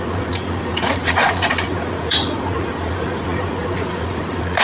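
Aluminium foil crinkling and tableware clicking as chapati is handled on a foil-lined plate: a few quick rustles about one and a half seconds in, a click a little later, and a sharp, louder crackle near the end, over a steady low hum.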